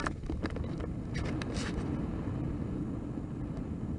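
Airflow rushing over the onboard camera microphone of a radio-controlled plane just after it is hand-launched, heard as a steady low rush. A few brief scrapes and rustles come from the launch handling near the start and again in the second second.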